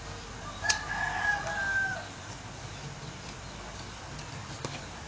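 A rooster crowing once, a single pitched call a little over a second long that falls slightly at its end. A sharp click comes just before it.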